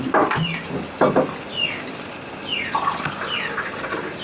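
A small bird chirping repeatedly, short high chirps falling in pitch about once a second. Under it come a few sharp knocks and clinks of a vacuum flask and cups being handled on a table; the loudest knock comes just after the start.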